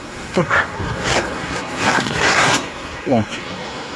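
Short bursts of crunching, rustling noise, one about a second in and a longer one around two seconds, as a kitten is scooped up out of snow, between a man's brief exclamations.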